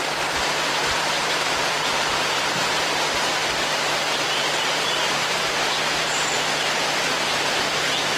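Steady rushing outdoor background noise with a faint low hum beneath and a few faint, brief high bird chirps. It drops abruptly to quieter ambience near the end.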